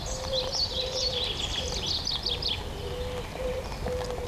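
A songbird sings a fast, twittering run of high notes that stops about three seconds in. Under it a pigeon coos in low, steady notes, repeated again and again.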